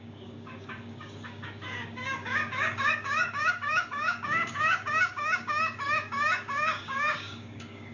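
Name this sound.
junglefowl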